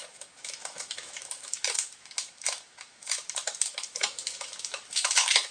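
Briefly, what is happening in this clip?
Brown packing tape being pulled off its roll and wound around a small cardboard firework tube: a rapid, uneven crackling rip of tape unpeeling.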